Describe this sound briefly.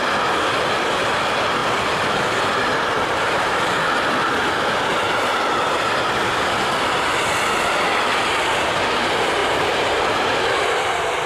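Class 189 electric locomotive hauling a container freight train past.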